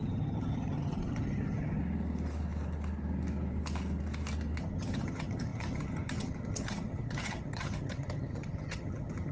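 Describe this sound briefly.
Plastic Rubik's Cube being twisted by hand.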